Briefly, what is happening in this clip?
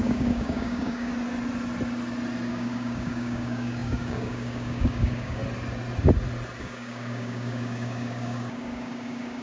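Air-mover blower fan running with a steady hum.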